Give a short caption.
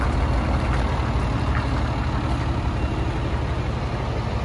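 The diesel engine of a parked FDNY pumper fire engine idling: a steady low rumble.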